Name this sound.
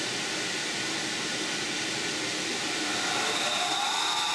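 CNC mill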